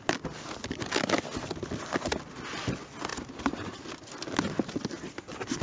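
Corrugated cardboard box being torn open by hand: irregular crackling rips of cardboard and tape, with the flaps scraping and rustling as they are pulled apart.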